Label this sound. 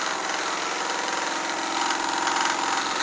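toy steam engine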